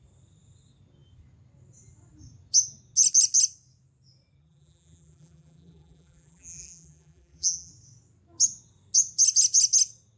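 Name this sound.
sunbird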